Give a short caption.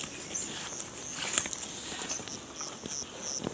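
A black-and-white dairy cow grazing, with the crisp tearing of grass as it crops mouthfuls at irregular intervals.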